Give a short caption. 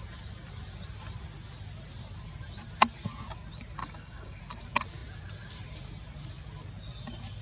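Steady high-pitched chorus of insects, crickets or cicadas, in forest, broken by about five short sharp clicks.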